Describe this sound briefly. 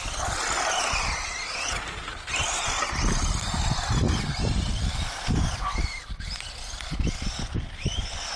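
Carisma 1:10 Audi quattro RC rally car driving: its electric motor and gears whine, the pitch swinging up and down again and again as the throttle is worked.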